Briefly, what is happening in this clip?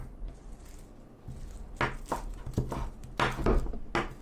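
Kitchen knife chopping parsley on a wooden cutting board.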